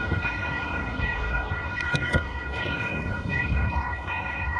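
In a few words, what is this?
crossing bell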